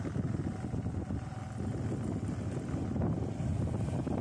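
Steady engine and road noise of a moving vehicle, with wind buffeting the microphone.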